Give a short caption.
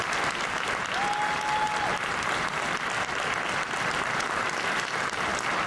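Audience applauding, a dense steady clapping.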